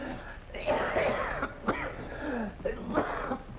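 A man coughing and clearing his throat in several fits, with strained voiced sputters between them, choking on a drink of straight bourbon that he is not used to.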